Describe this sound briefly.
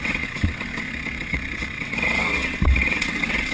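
Dirt bike engine running steadily as the bike is ridden along a trail.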